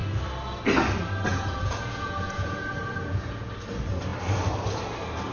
Zakopane, Krupówki, Dworzec Tatrzański, odgłosy Baru
Zakopane, Poland, 20 July 2011, 13:24